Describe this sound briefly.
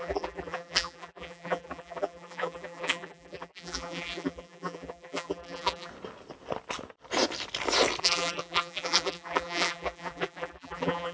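Close-miked ASMR eating sounds: a man chewing and biting into a breakfast of Spam, fried eggs, rice and kimchi, wet chewing with crunchy bites, louder in a few spells.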